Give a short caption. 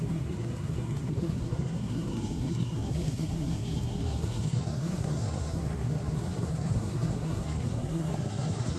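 Combine harvester's diesel engine running steadily under load while harvesting soybeans, a continuous low hum whose tone shifts slowly at times.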